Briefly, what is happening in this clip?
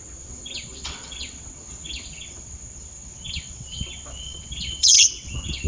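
Lovebirds chirping in short, rapid bursts.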